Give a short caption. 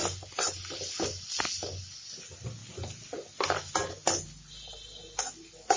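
Chopped onions and green chilli sizzling in hot oil in a metal pan as they sauté, with a spoon scraping and clinking against the pan in quick, irregular strokes.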